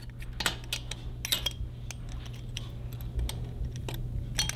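Light metallic clinks and taps of an S&S adjustable push rod being worked up through its tube into a Harley-Davidson Twin Cam 88 engine to seat against the rocker arm, with a cluster of clinks near the end, over a steady low hum.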